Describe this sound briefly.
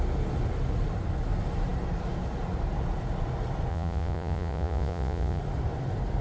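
Steady loud, low rumble of heavy snowplow trucks and road noise, with wind buffeting the dash camera's microphone.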